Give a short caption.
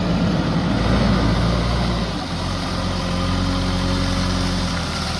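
JCB 3DX backhoe loader's diesel engine running, its pitch rising and falling several times as it is throttled up and down, with water splashing and rushing around the wheels and bucket as it drives through a shallow river.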